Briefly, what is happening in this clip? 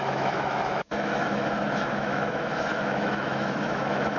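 Helicopter hovering with an underslung load, its rotor and turbine running in a steady, continuous drone.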